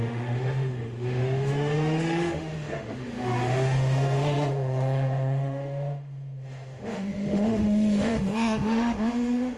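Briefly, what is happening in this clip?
Rally car engine revving hard and changing gear, its pitch climbing and dropping in two long runs with a brief lull between, as the car works up to and through a hairpin; tyres squeal on the bend.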